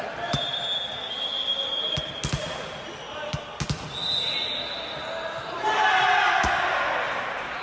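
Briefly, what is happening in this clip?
A volleyball striking a hard sports-hall floor and being hit: a scatter of sharp thumps, some in quick pairs, that echo in the large hall.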